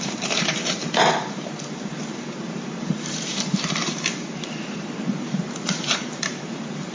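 Fillet knife slicing along the backbone of a smooth puffer on a wooden cutting board: faint scraping cuts with a few light clicks, and one sharp knock about a second in.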